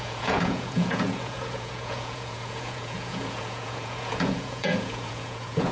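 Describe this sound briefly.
Wooden spoon stirring chopped greens in a stainless steel pot, with scattered sharp knocks as the spoon hits the pot, two of them louder.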